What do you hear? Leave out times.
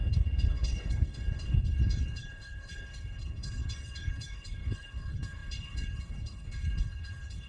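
Mechanical railroad crossing bell ringing with rapid, even strokes while a Metra bilevel commuter train rumbles past.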